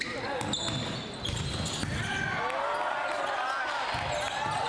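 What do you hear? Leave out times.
Volleyball rally in a reverberant gym: sharp slaps of the ball being served and passed, with short sneaker squeaks on the hardwood floor.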